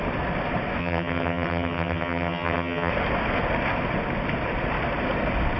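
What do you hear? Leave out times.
Steady rush of fast whitewater in a kayaking channel, a constant noisy roar of moving water.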